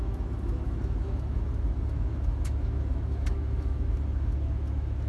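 Steady low rumble of road and engine noise inside a moving car's cabin, with two light clicks around the middle.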